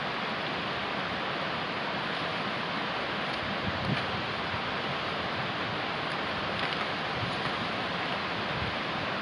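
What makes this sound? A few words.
birch bark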